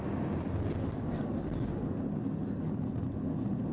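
Cairngorm Mountain funicular railway car running along its track: a steady, loud, low rumble.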